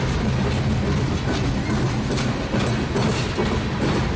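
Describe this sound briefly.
Freight cars of a long mixed train rolling past close by: a steady loud rumble of wheels on rail with clicks over the joints.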